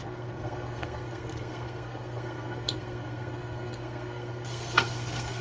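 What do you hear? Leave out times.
A pot of red stew simmering over a steady low hum, with a few clicks and knocks.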